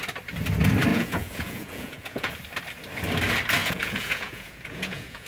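Knocks, clicks and rustling as a truck cab's fold-away table is handled and set in place between the seats. A heavier thump comes about a second in, and a sliding, rustling noise a little past halfway.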